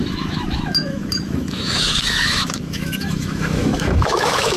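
A boat motor hums steadily at a low pitch while a spinning reel is worked. A few sharp clicks sound, and a louder rushing burst comes about four seconds in.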